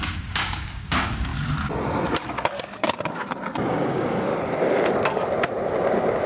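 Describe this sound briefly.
Skateboard wheels rolling on pavement, with sharp clacks of the board's tail popping and landing.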